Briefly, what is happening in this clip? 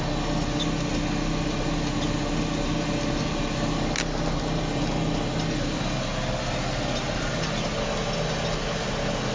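John Deere 6310 tractor's four-cylinder diesel engine running steadily under load while pulling a four-furrow plough. Its note shifts a little now and then.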